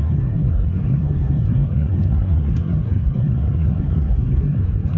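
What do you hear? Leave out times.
Car travelling, heard from inside the cabin: a steady low rumble of road and engine noise.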